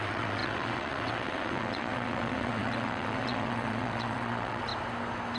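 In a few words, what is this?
outdoor ambience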